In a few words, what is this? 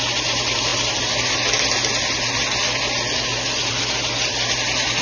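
curry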